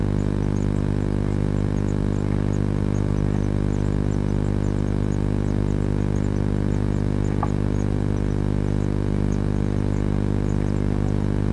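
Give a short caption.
Steady electrical hum from a nest box camera's audio, unchanging throughout, with three brief soft clicks spread through it.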